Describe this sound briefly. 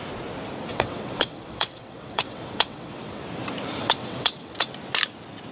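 Wooden baton striking the spine of a bushcraft knife, driving the blade down through a stick to split it.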